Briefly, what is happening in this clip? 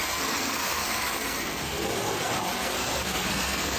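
Marx tinplate toy freight train, pulled by a Commodore Vanderbilt streamlined locomotive, running around the tinplate track: a steady rushing clatter of motor and wheels on the rails.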